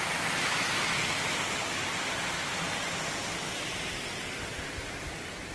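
Water rushing over a small rocky waterfall in a mountain stream, a steady even rush that grows gradually fainter near the end.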